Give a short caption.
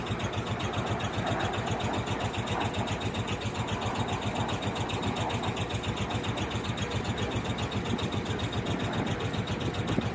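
Motorboat engine running steadily at low speed with an even, rapid throb as the boat moves slowly through the water.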